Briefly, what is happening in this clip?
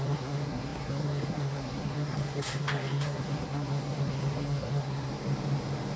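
Steady fan-like mechanical hum.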